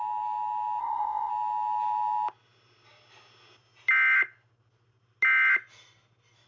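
Emergency Alert System two-tone attention signal played through a laptop speaker, a steady dual tone that cuts off about two seconds in. It is followed by three short, evenly spaced warbling data bursts, the end-of-message code that closes the alert.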